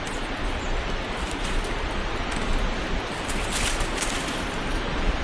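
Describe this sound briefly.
Steady rushing outdoor noise, with a few brief rustles or clicks.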